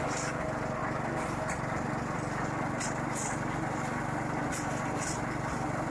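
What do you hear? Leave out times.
Small engine of a portable drum concrete mixer running steadily as the drum turns, with a few short high rustles over it.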